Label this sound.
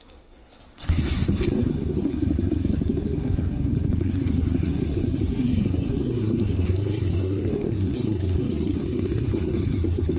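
motorcycle engine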